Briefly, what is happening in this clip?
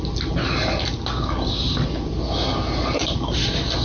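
A person chewing a mouthful of soft frosted cake roll: faint wet mouth sounds with a few small clicks.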